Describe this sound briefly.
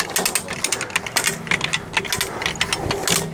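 Hand come-along being ratcheted to stretch field fence tight.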